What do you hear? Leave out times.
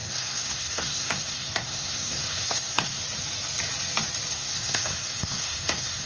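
Sliced onions and garlic sizzling in hot oil in a nonstick pan, stirred with a wooden spatula that scrapes and clicks against the pan now and then.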